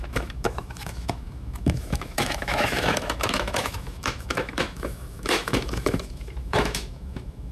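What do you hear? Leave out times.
Plastic VHS clamshell cases and a cassette being handled: irregular clicks, snaps and knocks of hard plastic, with bursts of rustling.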